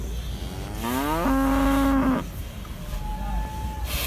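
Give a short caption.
Zebu cattle mooing.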